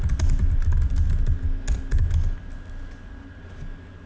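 Typing on a computer keyboard: a quick run of key clicks that stops about two and a half seconds in.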